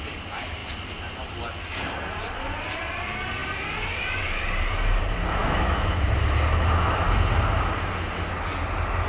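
MTU 16V4000 V16 diesel engine of a CRRC CDA5B1 locomotive starting: a rising whine as it winds up over a few seconds, then the engine fires about four and a half seconds in and settles into a loud, low running rumble.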